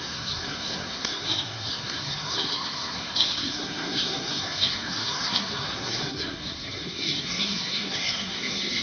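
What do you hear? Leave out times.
Outdoor ambience of small birds chirping, many short high chirps repeating over a low background murmur.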